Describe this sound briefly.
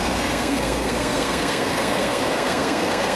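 Freight cars of a mixed manifest train (tank cars, covered hoppers and boxcars) rolling steadily past on the near track: a continuous noise of steel wheels on rail, with faint steady whining tones above it.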